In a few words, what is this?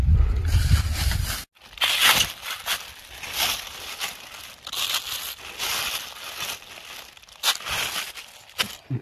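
plastic crinkling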